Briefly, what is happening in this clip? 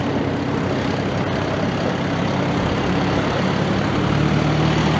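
John Deere 5075E's three-cylinder turbo diesel running steadily as the tractor drives.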